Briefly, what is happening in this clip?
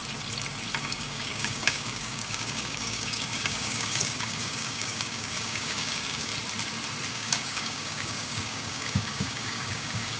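Anchovy broth with chili oil heating in a wok on a gas stove and coming to a boil, with a soft bubbling and sizzling hiss.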